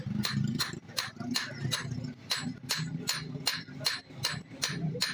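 Hammer blows on red-hot cleaver steel laid on an anvil, struck at a steady pace of about three a second with a short metallic ring on each blow: the blade is being hot-forged.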